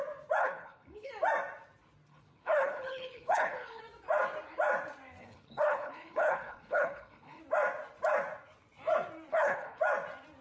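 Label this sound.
dog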